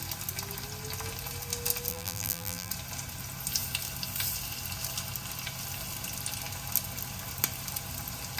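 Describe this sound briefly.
Flour-coated fish slices sizzling in hot oil in a small saucepan, with many scattered pops and crackles.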